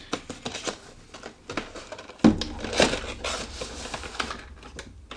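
Cardboard action-figure box being opened by hand: small clicks and rustles as the flaps are worked loose, then a louder scraping of cardboard as the inner packaging slides out, about halfway through.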